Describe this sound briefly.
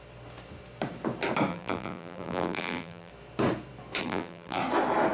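A string of short, irregular rustling and scraping bursts from hands pulling and knotting butcher's twine around a stuffed chicken breast.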